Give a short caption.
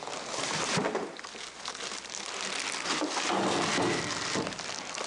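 Rustling of a cardboard box and crinkling of a plastic bag as a boxed welder in its plastic wrap is lifted out and set down, with a few short knocks.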